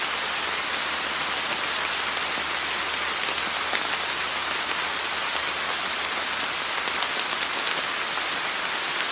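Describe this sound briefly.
Steady rain, an even hiss with no breaks, used as a masking track. A faint low hum comes and goes underneath.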